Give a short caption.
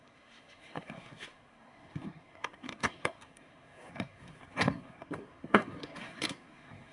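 A cardboard box being opened, with scattered knocks and taps.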